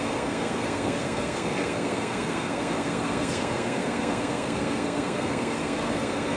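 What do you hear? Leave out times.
Steady cabin noise of an Airbus A320-214 in flight, heard from a window seat over the wing: the rush of air and the CFM56 engines' drone, with a steady low hum.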